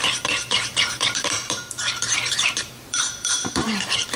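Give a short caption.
A metal spoon stirring ketchup and mustard in a ceramic bowl: quick, repeated wet scrapes against the bowl in a few runs with short pauses.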